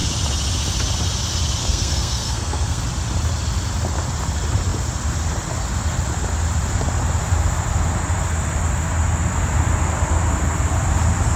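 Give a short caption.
Steady high-pitched chorus of insects such as crickets.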